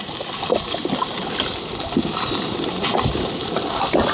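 Fish pieces frying in mustard oil in a steel pot: a faint sizzle with scattered short clicks and knocks, the loudest about three seconds in and near the end.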